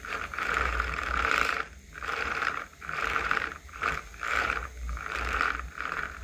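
Small battery-powered toy DC motor with a neodymium magnet on its shaft, buzzing and rattling in about six bursts of under a second each as a second magnet on the flapper arm is held near it. The magnets' pull is strong enough to check the motor.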